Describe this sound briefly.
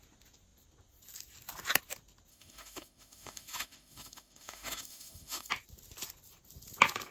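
Eyeshadow being scraped, crushed and worked for slime: short bursts of dry scraping and crackling with quiet gaps between.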